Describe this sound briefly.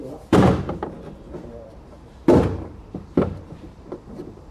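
Rubber hammer striking the underside of a Ford Orion's steel boot lid to knock a creased dent back up, hitting along the ridge of the dent.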